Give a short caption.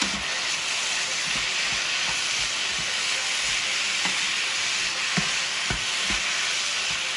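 Minced meat and green olives sizzling as they fry in a non-stick pan.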